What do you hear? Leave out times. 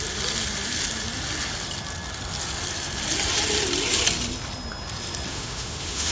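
Scale RC crawler driving over dry fallen leaves and rock.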